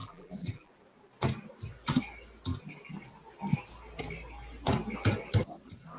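Computer keyboard typing: faint, irregular key clicks as a short phrase is typed.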